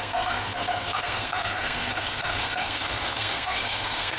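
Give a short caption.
Chopped onions and tomatoes sizzling as they fry in oil in a kadai. A steel spoon and spatula clink and scrape against the pan and a steel bowl as ginger-garlic paste is scraped in and stirred.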